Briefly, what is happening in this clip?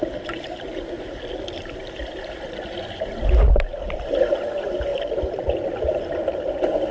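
Muffled water gurgling and sloshing, with three dull low thumps.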